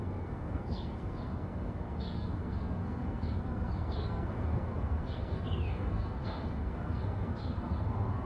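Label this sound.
bird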